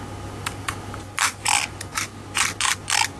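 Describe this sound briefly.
Light clicks and taps of a bent metal keyboard stabilizer wire and a toothpick against a phone's glass back as the wire is being greased.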